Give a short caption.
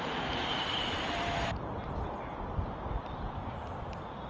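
Outdoor road ambience with wind rumbling on the microphone as road cyclists ride past.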